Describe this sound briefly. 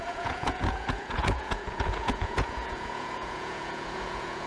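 Sodi go-kart engine heard on board at racing speed.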